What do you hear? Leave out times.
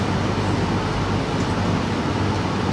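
Steady room noise: a low hum under an even hiss.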